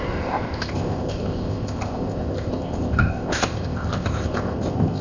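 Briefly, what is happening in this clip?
Close-up eating sounds: a person chewing and biting mouthfuls of rice and dal mixed by hand, with many short wet clicks from the mouth.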